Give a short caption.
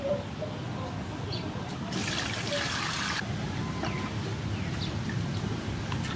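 Water splashing and dripping in an aluminium basin as whole squid are washed and rubbed by hand, with many small scattered splashes and clicks.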